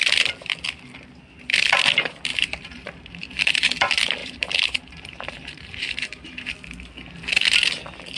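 Small knife cutting crisp radish seed pods against the thumb, the short pieces dropping into a metal bowl, in several short bursts a second or few apart.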